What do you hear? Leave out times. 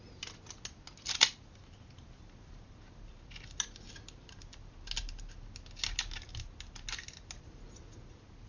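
Small metal clicks, taps and short scrapes from handling a brass lock cylinder while a metal tube is pushed against its back as a plug follower to draw out the plug.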